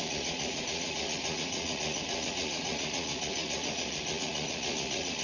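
Keifuku Randen tram standing at a station platform, its onboard equipment giving a steady hum with an evenly pulsing hiss above it.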